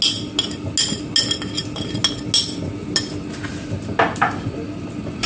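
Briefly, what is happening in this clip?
Metal spoon clinking and scraping against a small ceramic plate as seasoning is knocked off it: a quick run of sharp clinks.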